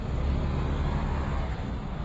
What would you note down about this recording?
Walking through the traditional market, Please turn up the volume a little. Binaural recordings, Sony PCM D100+ Soundman OKM II